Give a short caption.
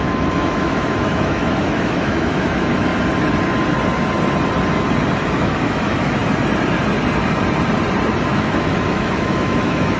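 An electric inflatable blower is switched on with a click.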